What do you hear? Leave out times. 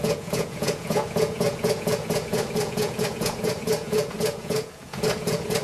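Birmingham Dribbler brass live-steam toy locomotive running on little steam pressure.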